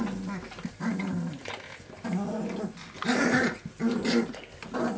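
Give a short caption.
A litter of 19-day-old Great Dane puppies growling and squeaking at play: a string of short, high little calls, one after another.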